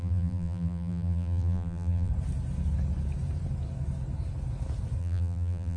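A steady low rumble of wind buffeting the microphone.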